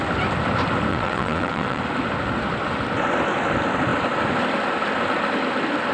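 Motorboat under way: the engine runs steadily, with water rushing past the hull.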